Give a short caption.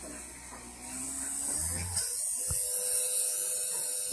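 A small DC motor with a homemade chuck spinning a thin drill bit and drilling into a wooden board: a high-pitched electric whine over a hum whose pitch dips and recovers as it drills.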